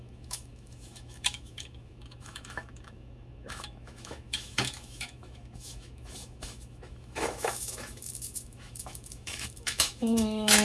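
Scattered light clicks and clinks of costume jewelry being handled: beads and earrings knocking together as pieces are set out and picked up, over a faint steady low hum.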